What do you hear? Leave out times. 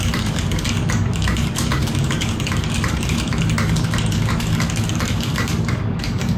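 Continuous typing on a Salamander TKL mechanical keyboard with unlubricated stock Cherry MX Brown switches, five years broken in, under Cherry-profile POM keycaps. The board is sandwich-mounted on a PBT plate with no dampening. The keystrokes come in a steady, unbroken run of clicks with no pauses.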